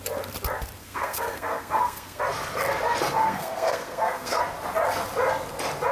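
A hunting dog yelping and barking in quick repeated bursts, two to three a second, from the shooting simulator's film played through the room's speakers; two sharp knocks come about a second apart just before.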